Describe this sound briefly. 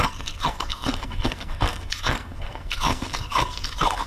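Close-miked eating sounds: a person biting into and chewing a crisp yellow pastry.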